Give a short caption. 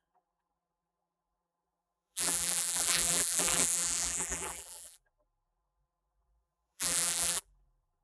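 Compressed-air blow gun hissing as it blows out a mower carburetor's slimy, partly blocked jets and bowl cartridge.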